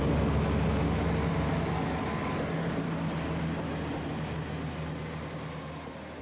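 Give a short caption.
KiHa 40-series diesel railcar's engine pulling away past the camera, a loud steady drone with held tones that fades out as the train moves off.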